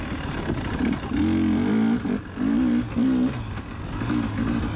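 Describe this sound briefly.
Dirt bike engine heard from on the bike, revving up and down over and over.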